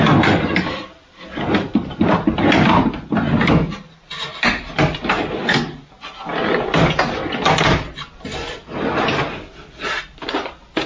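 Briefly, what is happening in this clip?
Home-built wooden drawers running open and shut on drawer slides, one after another.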